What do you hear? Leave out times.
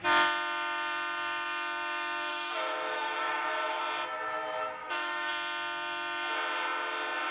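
Diesel locomotive air horn blowing the grade-crossing signal: two long blasts, a short one and a final long one. After it the locomotive's diesel engine grows steadily louder as it draws near and passes, with wheels clicking over the rail joints.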